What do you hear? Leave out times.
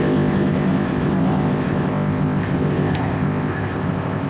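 Airbus A320-200's twin turbofan engines at takeoff power during the takeoff roll.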